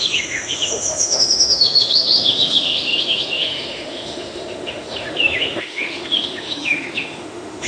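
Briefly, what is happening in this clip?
Many small birds chirping and trilling in woodland.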